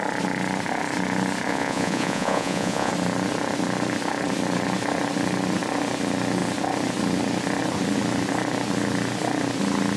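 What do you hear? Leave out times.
Domestic cat purring softly and steadily.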